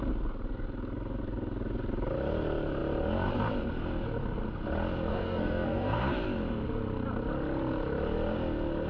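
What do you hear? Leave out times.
ATV engine running under load as the quads climb a dirt trail, its pitch rising and falling with the throttle.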